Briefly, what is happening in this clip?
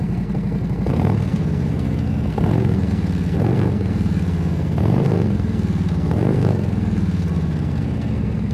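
Harley-Davidson touring motorcycle's V-twin through Khrome Werks 4.5-inch HP-Plus slip-on mufflers, started from cold.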